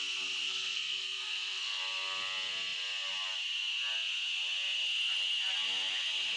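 A 3 kW laser cleaner ablating grime off an aluminium gearbox housing: a loud, steady, high-pitched buzz with a hiss above it.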